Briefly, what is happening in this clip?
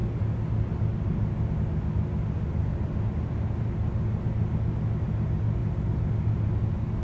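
Steady low engine drone with a constant hum, holding the same pitch and level throughout.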